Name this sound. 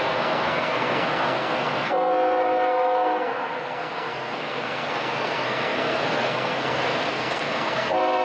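train horn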